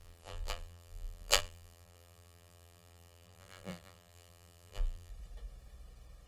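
Light clicks and knocks as a small cast pewter piece is handled, lifted out of its silicone mould and pressed back in. The sharpest click comes about one and a half seconds in, and there is a dull thump about four and a half seconds in.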